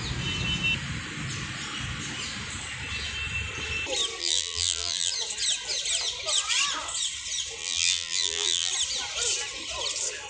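A steady low rumble for about four seconds, then an abrupt change to a dense chorus of many birds chirping and squawking, with rapid high calls overlapping throughout.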